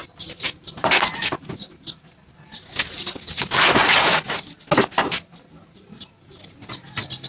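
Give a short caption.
Handling sounds of marking out plywood.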